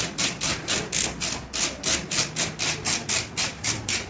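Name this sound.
ratchet screwdriver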